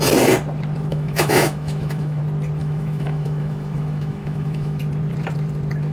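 Two short hissing noises about a second apart near the start, then quiet with a low steady hum.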